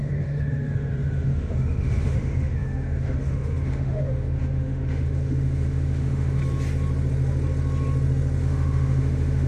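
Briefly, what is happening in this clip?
2009 Orion VII Next Generation hybrid bus.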